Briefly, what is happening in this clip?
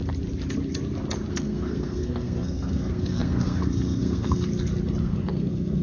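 Small splashes and patter as a lizard bait is worked on the surface of the water, over a steady low hum.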